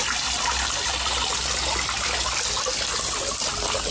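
Small tiered stone fountain, water trickling and splashing steadily into a rock-edged pond.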